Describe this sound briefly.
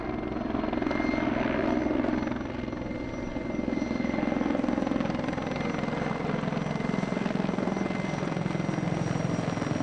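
Mil Mi-24 Hind attack helicopter flying past in a display: the rapid beat of its main rotor under the steady whine of its turboshaft engines. The pitch of the sound slowly rises and falls and it swells in loudness as the helicopter passes and turns.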